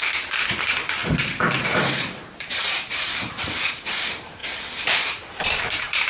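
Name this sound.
spray paint can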